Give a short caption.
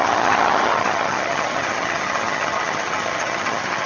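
Road traffic passing, several vehicles swelling by one after another, over a steady noise.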